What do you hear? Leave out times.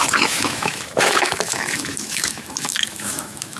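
Close-miked biting and chewing of crispy fried chicken coated in seasoning powder, with repeated crackling crunches and brief pauses between bites.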